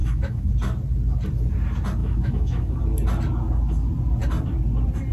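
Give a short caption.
Soft rubbing and scattered small clicks of fingers handling a small plastic disposable ear-piercing unit as it is lined up on the earlobe, over a steady low hum.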